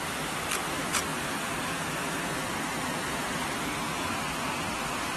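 Steady hiss of a stream running over small rocky drops. About half a second in come two light clicks, half a second apart.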